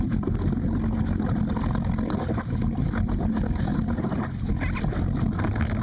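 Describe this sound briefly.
Water slopping around a water ski sitting low in the lake, with a tow boat's motor running, picked up by a camera mounted on the ski just above the surface.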